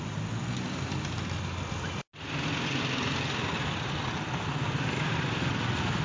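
Street traffic: engines of cars and motorcycles running and passing on the road, with a brief break to silence about one and a half seconds in and the engine sound growing louder near the end.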